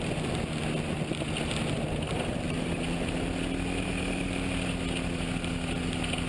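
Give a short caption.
Magni M18 gyrocopter's engine and pusher propeller running steadily during a landing, with wind noise over the microphone.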